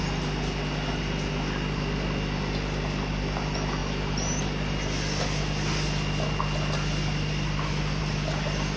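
White Swiss Shepherd puppies eating kibble from steel bowls: faint chewing with a few small clicks, over a steady low hum.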